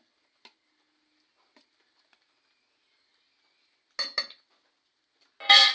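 Stainless-steel spoon and bowls clinking while rice flour is tipped in and stirred into a spiced aubergine mash: a few light clicks, two sharp clinks about four seconds in, then a loud ringing clank near the end.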